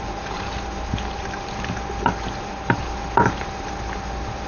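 A spoon stirring cooked egg noodles in a creamy sauce in a glass baking dish, with three short sharp knocks of the spoon against the dish, the loudest about three and a half seconds in.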